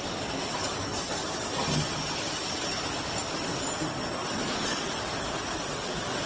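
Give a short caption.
Automatic edible-oil bottle filling line running: a steady mechanical clatter from the filler and conveyors, with a faint high whine and occasional short clicks.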